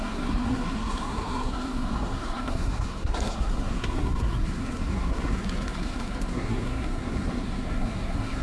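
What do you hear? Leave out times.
Boat motor running steadily at trolling speed, a continuous hum over a low wind rumble.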